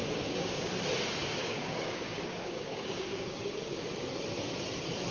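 Strong typhoon wind blowing in a steady rush, swelling in gusts about one and three seconds in.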